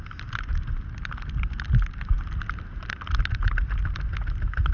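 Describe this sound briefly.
Strong wind rushing over the skydiver's camera microphone during the descent through cloud: a loud, steady buffeting rumble with a hiss and dense crackling over it.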